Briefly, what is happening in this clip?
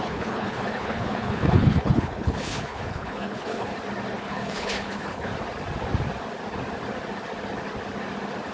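Steady mechanical hum with a constant low tone.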